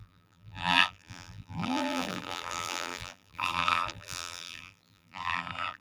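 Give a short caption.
Shallow muddy water splashing and sloshing in uneven surges as a person wades through a flooded rice field, churning the water with legs and hands and tugging up plants.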